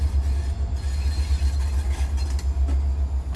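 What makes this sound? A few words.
freight train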